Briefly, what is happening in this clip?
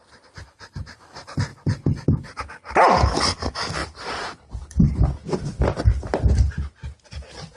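Husky panting hard and scuffling as it paws under furniture while playing.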